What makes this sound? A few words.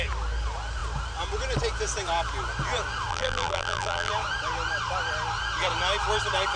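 siren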